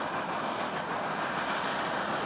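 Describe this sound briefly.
Ex-German war-class 52 2-10-0 steam locomotive working a train of freight wagons, its exhaust beat and the run of the wagons over the rails growing steadily louder as the train draws nearer.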